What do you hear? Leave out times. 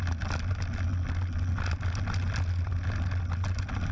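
Wind buffeting the microphone of a camera on a mountain bike rolling fast down a gravel track, a steady low rumble, with the tyres crunching over loose stones and frequent small rattles and clicks from the bike on the rough surface.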